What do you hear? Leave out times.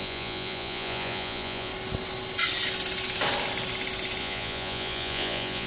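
Catalytic converter shell spin-forming machine running.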